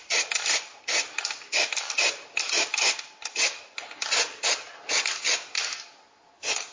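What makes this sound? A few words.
spray paint can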